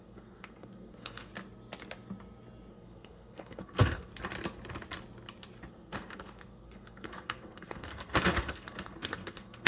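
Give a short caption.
Food packaging being handled on a countertop: scattered taps, clicks and knocks, with several longer stretches of plastic and paper bag crinkling.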